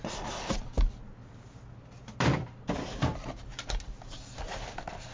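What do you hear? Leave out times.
Cardboard trading-card box and its packaging being handled and opened: rustling and tearing.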